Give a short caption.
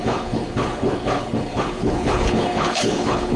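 Small metal clicks and taps of bolts and a hand tool being worked into a DeLaval milking robot arm's stainless plate, over a steady mechanical hum.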